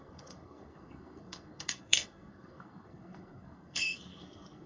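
Light plastic clicks and taps from a small plastic toy hand mirror being handled, several in the first half with the sharpest about two seconds in. About four seconds in comes a brief, louder plastic clatter as the mirror is set down on a hard tabletop.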